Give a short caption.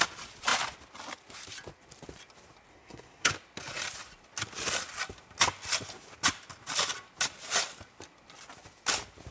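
Hatchet chopping into wood, mixed with boots crunching through snow: a string of sharp, irregular knocks and crunches.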